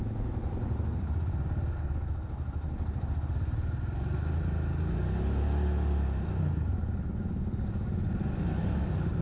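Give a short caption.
Rusi Classic 250 motorcycle's engine running while it is ridden, its note rising and falling with the throttle, with wind and road noise.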